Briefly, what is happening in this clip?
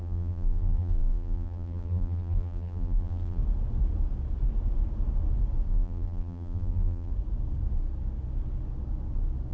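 Steady low rumble inside the cabin of a 2005 BMW 730d saloon on the move: road and tyre noise with its three-litre straight-six turbo-diesel running underneath.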